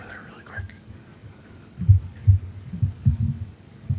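A man's voice murmuring faintly and indistinctly under his breath in a short pause, with a few low, muffled pulses in the second half.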